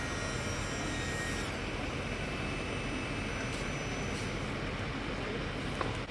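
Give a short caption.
Steady street noise of running vehicles, a constant rumble and hiss.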